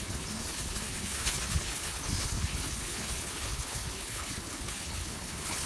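Steady river water noise with a low rumble underneath and a few faint clicks. Two short, high, falling bird chirps come in the first second and a half.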